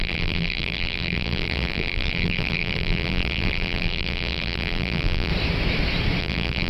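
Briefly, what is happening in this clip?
A feeding flock of bramblings calling: a steady chatter of many short, high chirps from numerous birds at once, over a low background rumble.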